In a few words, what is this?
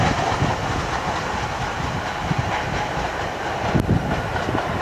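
steam train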